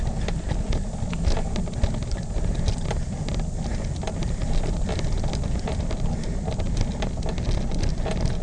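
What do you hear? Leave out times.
Mountain bike ridden over a dirt singletrack trail: a steady low rumble of the tyres rolling, with frequent sharp clicks and rattles from the bike over bumps in the trail.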